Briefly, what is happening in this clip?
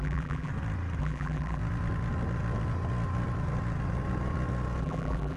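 Motorcycle engine running steadily while riding, with a low, even drone.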